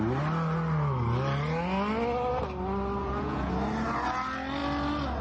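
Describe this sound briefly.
A Ferrari 812 Superfast's V12 rumbling at low revs.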